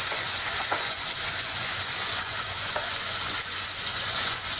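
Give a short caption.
Marinated chicken hitting hot oil in a kadhai and sizzling loudly at once, with a spatula clicking and scraping against the pan as the pieces are stirred.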